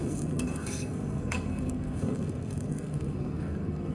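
Bread omelette sizzling on a flat black griddle while a metal spatula scrapes the pan and folds the egg over the bread, with a few short scrapes about half a second and one and a half seconds in.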